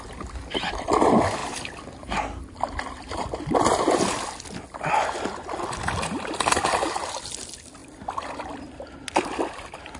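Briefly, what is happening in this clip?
Noises of landing a largemouth bass in a kayak: irregular knocks, rustles and sharp clicks from handling the rod and gear, light splashing, and gasps of breath.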